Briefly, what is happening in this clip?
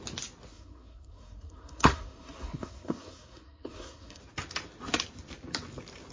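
Handling and prying at a taped cardboard box with a makeshift tool: scattered taps, scrapes and crinkles of cardboard and packing tape.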